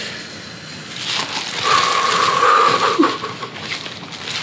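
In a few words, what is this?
packaging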